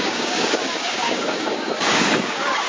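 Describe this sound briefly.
Beach ambience: small waves washing onto the sand at the shoreline, with wind on the microphone and distant voices.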